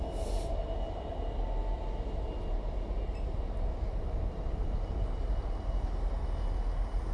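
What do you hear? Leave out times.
Freightliner Class 66 diesel locomotive running through the station hauling a long train of hopper wagons. It gives a steady heavy rumble of engine and rolling wheels.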